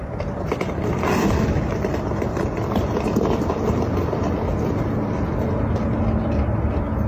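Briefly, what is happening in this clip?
GMC 401 V6 with a Holley 4412 carburettor idling steadily after a cold start, a low, even rumble.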